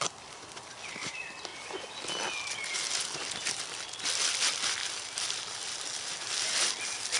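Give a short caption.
A nylon rucksack being unzipped and rummaged through: rustling fabric, zipper runs and small clicks.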